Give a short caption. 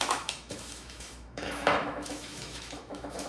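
Plastic diamond-painting tray and tool pieces being handled and set down on a wooden tabletop: scattered light clicks and taps, with plastic packaging rustling.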